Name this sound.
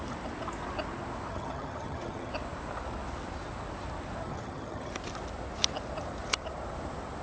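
birds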